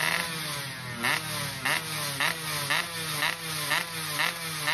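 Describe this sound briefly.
Two-stroke racing underbone motorcycle engine with a racing exhaust, revved on the stand: the throttle is held open briefly.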